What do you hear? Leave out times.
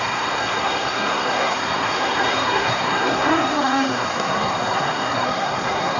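Compact trim router running and cutting wood in a guitar body, with a dust-extraction vacuum drawing off the chips.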